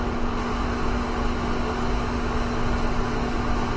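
Steady low electrical hum over a faint even hiss: the background noise of the recording during a pause in speech.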